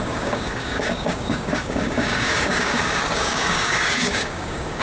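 Polystyrene foam packing being pulled up out of a cardboard box: a few light knocks, then about two seconds of foam scraping and rustling against the cardboard that stops abruptly.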